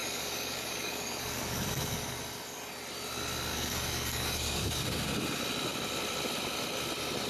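A 1994 Bryant 2-ton heat pump outdoor unit running in heat mode: the steady hum of its Tecumseh reciprocating compressor under the rush of its two-bladed condenser fan. The sound dips briefly about three seconds in.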